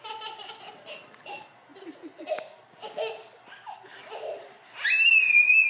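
Toddlers laughing and giggling, then near the end one lets out a long, high-pitched squeal, the loudest sound here.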